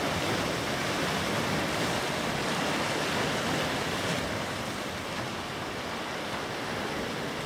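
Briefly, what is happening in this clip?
Sea surf breaking and washing over a rough rocky shore.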